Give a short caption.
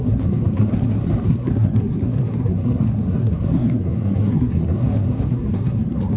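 Car driving on a dirt and gravel road, heard from inside the cabin: a steady low rumble of engine and tyres, with a few faint knocks from the rough surface.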